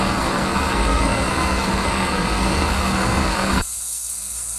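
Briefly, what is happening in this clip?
Hot air rework station blowing a steady rush of air with a low hum onto a flux-covered chip to lift it off the board.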